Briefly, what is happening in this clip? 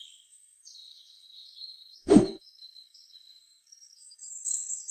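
Birdsong.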